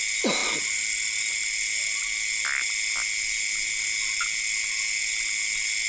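Night-time rainforest chorus: a steady high insect drone with scattered frog calls. One loud call about half a second in falls sharply in pitch.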